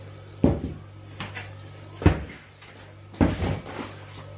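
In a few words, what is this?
knocks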